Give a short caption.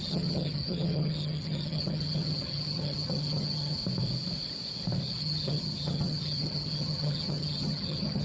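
Distant fireworks booming.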